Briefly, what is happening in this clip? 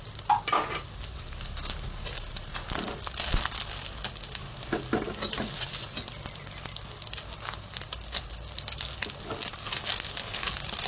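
Beaten egg frying in hot oil in a steel wok.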